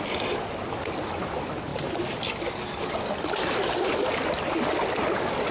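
Water lapping and sloshing at the shoreline, with a couple of sharp clicks.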